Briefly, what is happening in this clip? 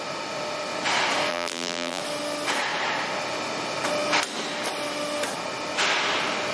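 Hydraulic CNC tube-punching machine running, a steady machine hum with repeated punch strokes as its twin rectangular punch perforates metal box-section tube.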